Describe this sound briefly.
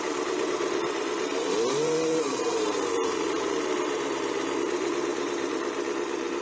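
1990 Kawasaki ZXR250's 250 cc inline-four, through an aftermarket exhaust, running at low revs as the bike rolls slowly.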